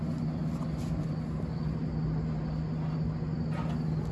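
Steady low machine hum, with a faint brief handling noise near the end.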